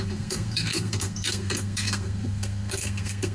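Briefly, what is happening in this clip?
Small objects handled at a workbench.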